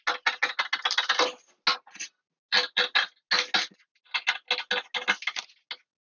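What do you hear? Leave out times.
Scissors cutting through a paper blouse pattern.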